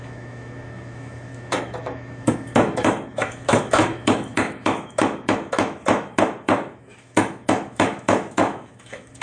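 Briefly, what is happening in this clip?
Hammer driving a copper pipe hook's nail into an overhead wooden floor joist to fasten copper pipe.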